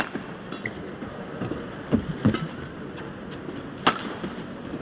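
Badminton rally: rackets strike the shuttlecock with sharp cracks. The loudest come just after the start and about four seconds in, with lighter knocks between them, over a low steady hall ambience.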